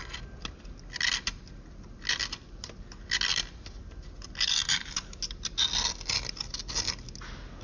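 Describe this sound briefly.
A small steel tool scraping in short, irregular strokes in the O-ring groove at the bottom of a Farmall F14 engine's cylinder bore. It is picking out the remains of an old rubber O-ring that has disintegrated and is held in by corrosion.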